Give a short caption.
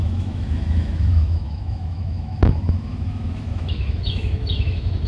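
A bird calling again and again in quick groups of three or four short, high, falling notes, over a steady low rumble.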